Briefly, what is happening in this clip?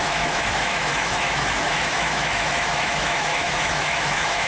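Steady wind and road noise from a road bike riding in a group of cyclists, with a constant hum and a few scattered clicks.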